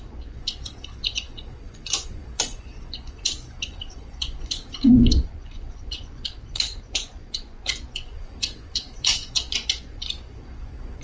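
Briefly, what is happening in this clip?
Small sharp clicks and ticks of a DSLR being turned and adjusted on a Manfrotto Compact Light tripod's ball head, scattered irregularly throughout.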